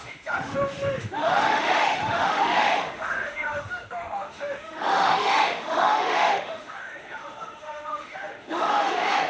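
Crowd of strike marchers chanting slogans in unison, shouted phrases coming in bursts every second or two. Near the end comes a louder burst with a low thump.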